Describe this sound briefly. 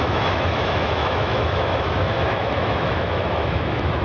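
Jet airliner noise around an airport apron and runway: steady engine noise with a high whine while the aircraft stands at the gate.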